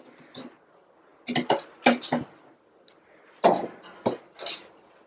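Irregular short clicks, scrapes and rustles of handling: metal utensils lifting and shifting a whole raw saddle of venison.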